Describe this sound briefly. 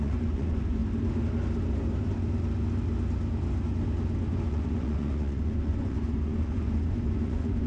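Dirt Super Late Model race car's V8 engine running at low speed, heard loud from inside the cockpit.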